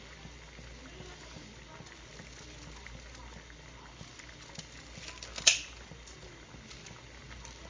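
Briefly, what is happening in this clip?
Pot of water at a steady boil.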